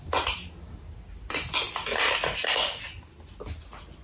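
Plastic clicks and rustles of a small vlogging rig being handled and its parts fitted together: a couple of clicks about half a second in, then a quick run of clicks and rattles in the middle.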